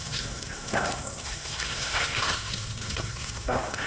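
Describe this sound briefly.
A small hooked fish splashing at the water surface as it is pulled in on a fly line.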